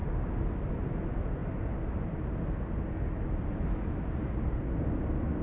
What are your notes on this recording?
Inside the under earth exhibition hall near the entry. The sound of the Rheinufertunnel traffic reverbing in the tube like architecture construction. Also to be heard: sounds from the cafe kitchen above. This recording is part of the intermedia sound art exhibition project - sonic states, soundmap nrw - sonic states, social ambiences, art places and topographic field recordings